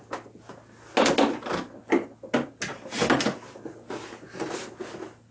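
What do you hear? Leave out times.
Hollow plastic knocking and creaking as a person's weight rocks and presses a portable sink's plastic basin down onto its support columns, trying to snap it into place. Irregular knocks.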